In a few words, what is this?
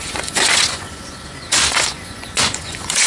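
stick scraping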